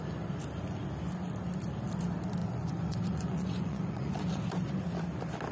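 Cardboard toy box being opened by hand, with a few sharp taps and scrapes of the box flaps in the second half, over a steady low hum.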